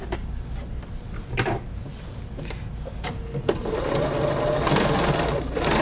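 Domestic sewing machine doing slow straight-stitch sewing through appliquéd fabric and batting. A few light clicks of handling come first; the machine starts stitching about three and a half seconds in, with a brief pause near the end.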